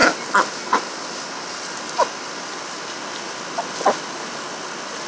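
Young Cayuga and Ancona ducks giving short quacking calls: three in quick succession in the first second, then single calls about two seconds and four seconds in, the later ones dropping in pitch.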